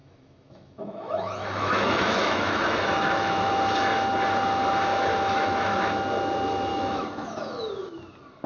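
Dyson Airblade jet hand dryer starting up with a rising whine and blowing at full power for about six seconds with a steady high whistle, then cutting off and spinning down with a falling whine. A few light clicks follow near the end.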